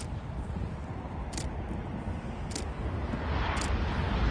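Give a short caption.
Jet engine noise of a landing Airbus A350-900 (Rolls-Royce Trent XWB engines). It builds as the airliner comes in and is loudest through the touchdown and rollout.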